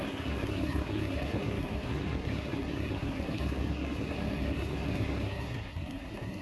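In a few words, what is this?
vehicle engine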